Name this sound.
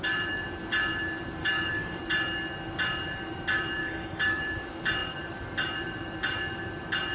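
locomotive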